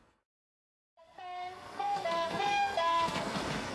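A locomotive's horn sounding a run of alternating high and low notes over the running noise of the train, coming in suddenly about a second in after a moment of silence.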